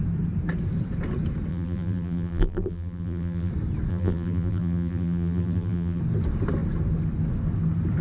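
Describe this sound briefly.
A boat motor running steadily with a low rumble.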